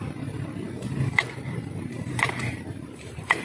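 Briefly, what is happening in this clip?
Kitchen knife chopping a green chilli on a wooden chopping board.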